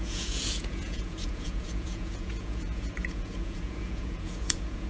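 Hands handling a vacuum-filler fountain pen: a brief rustle at the start, a few light ticks, and one sharp click about three-quarters of the way through, over a steady low hum.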